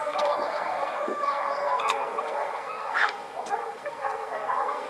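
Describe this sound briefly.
Many animals calling at once, a steady tangle of short overlapping calls.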